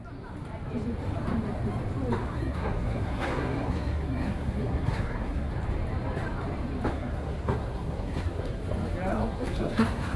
Lane, Section, Sānhé Rd, Sanzhong District - Traditional markets
New Taipei City, Taiwan